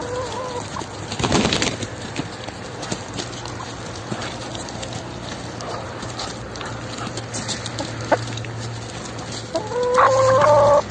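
Domestic hens clucking, with a short burst of clicking about one and a half seconds in and a louder, drawn-out hen call near the end.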